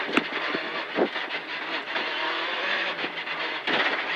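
VW Polo R5 rally car at speed, heard inside the cockpit: its turbocharged 1.6-litre four-cylinder engine and loud road and tyre noise, with a few sharp cracks.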